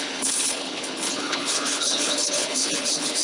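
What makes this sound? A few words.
sandpaper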